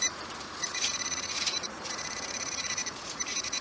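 Metal detector target tone: a high, rapidly pulsing buzz that sounds in stretches with brief breaks as the detector sits over a buried coin, which the detectorist takes for a quarter.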